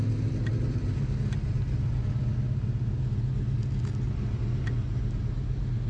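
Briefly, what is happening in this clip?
Classic cars' engines running as they pull away and drive slowly past one after another.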